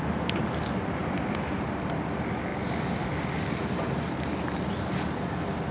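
Diesel engine of a hydraulic excavator running steadily during demolition work, with a few faint clinks of debris.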